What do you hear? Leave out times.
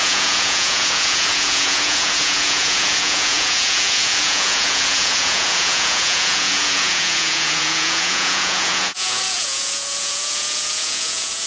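Locost racing car's engine at speed, heard from an onboard camera under heavy wind buffeting.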